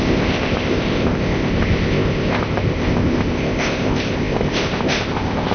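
Train running across a steel truss bridge, heard from on board at an open window or door: a loud, steady noise of wheels on the rails mixed with wind buffeting the microphone.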